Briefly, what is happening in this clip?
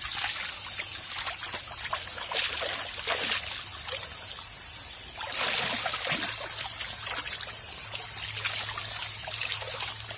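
A shallow stream trickling, with irregular splashes and lapping from an Airedale terrier wading and drinking in it. Over it runs a steady, high-pitched insect drone.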